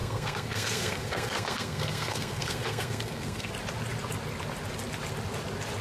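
Two cats eating raw meat from dishes: faint, irregular wet chewing and lapping clicks, busiest in the first few seconds.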